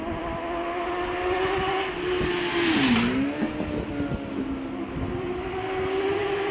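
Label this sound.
motorcycle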